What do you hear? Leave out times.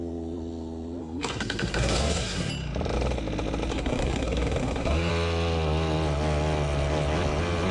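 125cc two-stroke kart engine idling.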